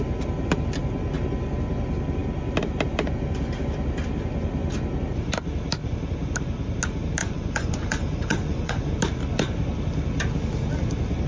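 Irregular sharp metallic taps and clicks of a hand tool working barbed and woven fence wire at a wooden fence post, a dozen or so, most of them between about five and a half and nine and a half seconds in, over a steady low rumble.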